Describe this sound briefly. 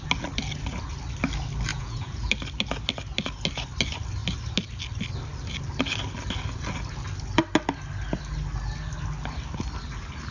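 Water running steadily in the eel tanks, with scattered light clicks and taps of a metal spoon against a plastic feed bowl.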